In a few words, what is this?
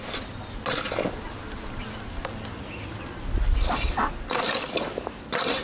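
knocking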